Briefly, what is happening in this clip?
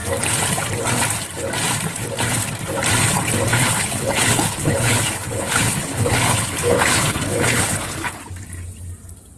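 Consul 16 kg top-load washing machine agitating its load in rinse water: rhythmic swishing and sloshing of water and clothes with each stroke.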